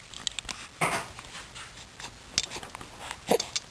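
Young baby making small grunts and breathy noises, with one short pitched coo about three seconds in.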